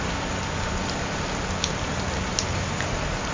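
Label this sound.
rain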